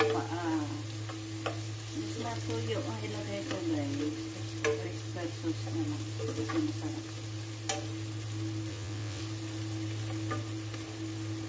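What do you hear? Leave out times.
Chicken feet browning in a frying pan, sizzling steadily while a utensil stirs them and clicks irregularly against the pan, over a steady low hum.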